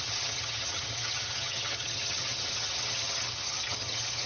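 Finely chopped ginger frying in hot oil with cumin seeds in a pan, a steady sizzle with small pops: the ginger going into the cumin tempering (tadka).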